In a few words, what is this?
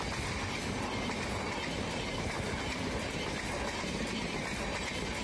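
train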